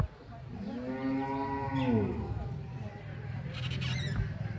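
A cow mooing once: a single drawn-out call about a second in, lasting under two seconds and rising slightly then falling in pitch at its end.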